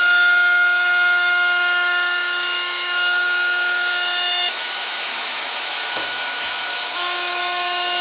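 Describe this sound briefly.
Handheld router running with a steady high whine over the hiss of the bit cutting wood as it routs a 45-degree chamfer along the edge of a wooden board.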